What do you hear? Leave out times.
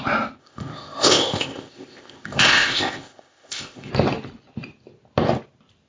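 A person chewing pieces of a juicy orange close to the microphone: a string of irregular short wet bursts.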